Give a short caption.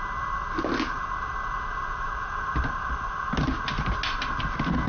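A tackle box being opened and rummaged through: irregular knocks, clicks and thunks of the lid, latches and lures being handled.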